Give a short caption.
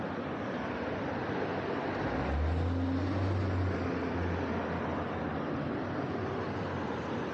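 Steady outdoor road traffic noise.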